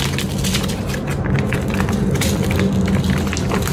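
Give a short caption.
Millet grains pouring from a crinkling plastic bag into a plastic basin, a dense patter of small clicks and rustles as the bag is handled.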